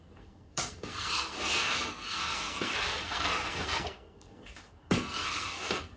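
Metal ladle stirring soup in a stainless-steel stockpot, scraping and swishing against the pot in three stretches with short pauses between. A sharp tap of the ladle on the pot starts the second and third stretches.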